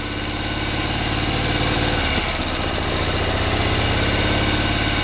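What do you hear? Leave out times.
Water taxi's boat engine running steadily as the pontoon boat motors across the river, with a hiss of water over it.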